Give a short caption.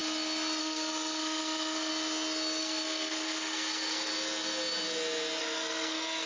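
Timberking 2000 portable band sawmill running as its head saws through a pine log, a steady machine whine.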